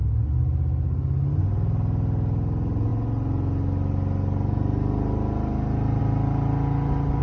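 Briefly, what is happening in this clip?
Twin-turbo Chevrolet Silverado's engine heard from inside the cab as the truck drives. Its pitch climbs in steps.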